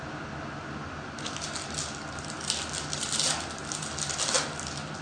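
Foil trading-card pack wrapper being torn open and crinkled by hand: a run of crisp crackles starting about one and a half seconds in and stopping near the end, over a steady low hum.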